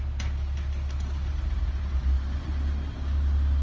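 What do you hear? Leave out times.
Diesel engine of a McNeilus rear-loader garbage truck idling.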